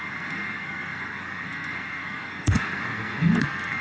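Steady microphone hiss with a thin high whine. Two sharp clicks about a second apart, two-thirds of the way in, from a computer mouse clicking while modeling, with a brief low murmur just before the second click.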